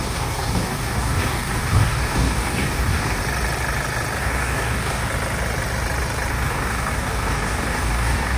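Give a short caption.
Ford Transit Custom 2.0 diesel engine idling steadily, a constant low rumble.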